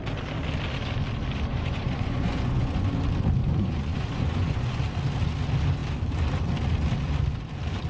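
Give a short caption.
Rain hitting the windshield and roof of a moving car, heard from inside the cabin, over a steady low road rumble.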